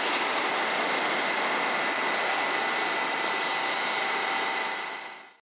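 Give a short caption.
R179 subway train pulling out and running away down the tunnel: steady running noise with a thin high whine, easing off as it recedes.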